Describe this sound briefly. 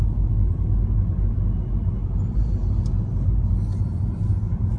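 Steady low rumble of a car driving slowly, heard from inside the cabin: engine and tyre noise, with a few faint clicks.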